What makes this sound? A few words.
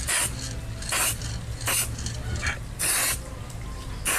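spray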